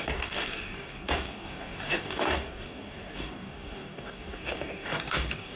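Scattered clicks and knocks of a plastic robot vacuum being handled as it is turned over and its mop pads are taken off, the loudest about two seconds in and another near the end.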